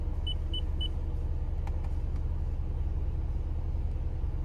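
Three short high beeps from the Honda Civic's head unit about half a second in, as its power button is pressed, over a steady low rumble. Near the end a steady low tone begins.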